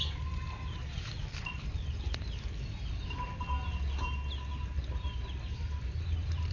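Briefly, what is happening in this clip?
Lovebird feeding on long grass leaves: scattered short, crisp sounds of the leaves being bitten and rustled, with a few sharper chirps or snaps, over a low steady rumble.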